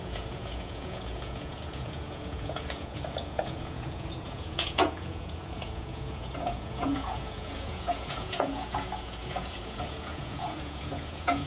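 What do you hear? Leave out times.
Chopped onions frying in hot mustard oil in a non-stick pot.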